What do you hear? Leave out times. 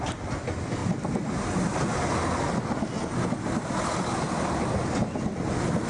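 Irish Rail 22000 class diesel multiple unit approaching and running past on the line.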